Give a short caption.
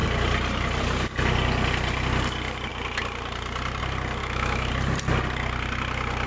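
Tractor diesel engine running steadily while pulling a plough through soil.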